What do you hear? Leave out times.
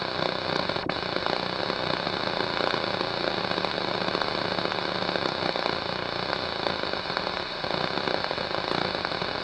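Steady television-static hiss and crackle played over the arena sound system.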